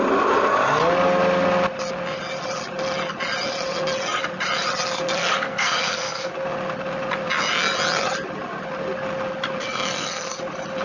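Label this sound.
power tool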